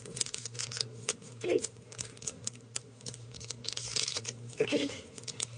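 Clear plastic packaging crinkling and rustling, with scattered sharp clicks, as a nail stamping plate is worked out of its plastic sleeve and card backing.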